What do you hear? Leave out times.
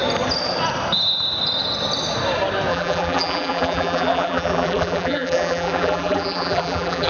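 Basketball game on a hardwood court: the ball bouncing, short high-pitched sneaker squeaks, and players' and onlookers' voices, all echoing in a large gym hall.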